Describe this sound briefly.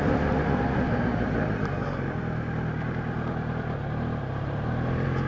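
Kawasaki Z1000's inline-four engine through an aftermarket 4-into-1 exhaust, riding.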